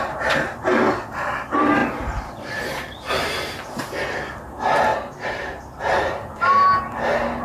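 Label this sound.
breathing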